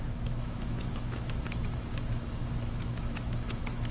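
A palette knife working oil paint on a palette, mixing a shadow colour: scattered light clicks and taps over a steady low hum.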